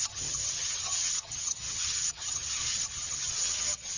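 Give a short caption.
Minced pork for pad kra pao sizzling loudly in a hot pan as it is stir-fried.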